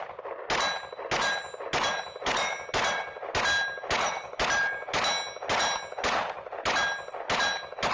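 Shadow Systems MR920 Combat 9mm pistol fired in a rapid, steady string of about fifteen shots, roughly one and a half to two a second. Each shot carries a short ringing tone. The string runs until the magazine is emptied.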